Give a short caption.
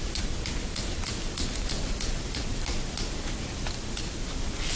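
A tent stake being tapped into the ground at a tarp corner.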